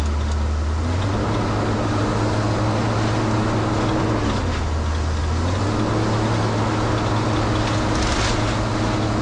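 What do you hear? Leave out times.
Delivery step van's engine running under way, heard from inside the cab over tyre and road noise.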